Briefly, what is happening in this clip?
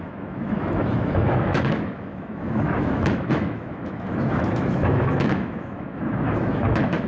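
Aerial firework shells bursting in steady succession: deep booms mixed with many sharp cracks.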